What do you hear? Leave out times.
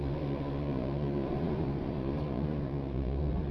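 Cabin noise inside a NABI 416 transit bus.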